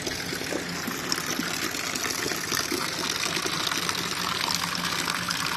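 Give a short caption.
Steady rain falling, a dense patter of drops spattering on a wet concrete courtyard.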